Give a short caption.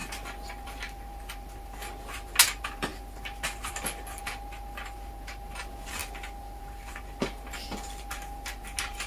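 Small cardboard jigsaw puzzle pieces clicking and tapping as they are picked through and sorted by hand: light, irregular taps, a few louder ones, over a faint steady tone.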